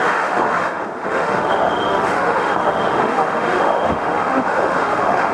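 Residential smoke alarm beeping in its three-beep evacuation pattern, short high beeps about a second apart with a longer pause between groups, over a steady rushing roar inside a burning house.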